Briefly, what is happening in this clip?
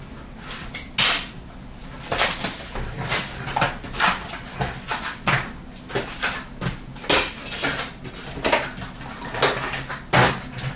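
Hockey card box and foil packs being handled and opened by hand: a run of cardboard and wrapper rustling and crackling with sharp snaps.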